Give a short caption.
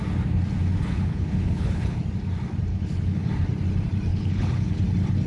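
Car engine and road noise heard from inside a moving car, a low steady hum that swells and eases as the car speeds up and slows.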